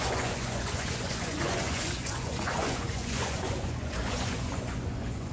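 Water splashing in a swimming pool from a child's freestyle arm strokes and kicks, a splash every half second to a second. A low wind rumble on the microphone runs underneath.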